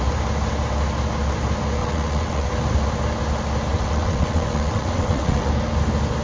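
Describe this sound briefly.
International WorkStar 7600 dump truck's MaxxForce 11 diesel idling steadily.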